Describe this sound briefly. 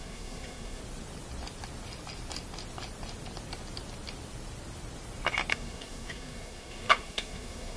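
Plastic packaging and a cardboard box being handled and rummaged through.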